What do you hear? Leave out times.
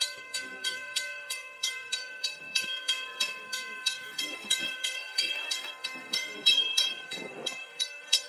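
Level-crossing warning bell ringing in steady, evenly repeated strokes.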